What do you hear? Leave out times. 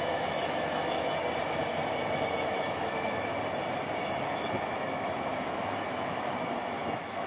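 Freight train rolling past, wagons rumbling along the rails.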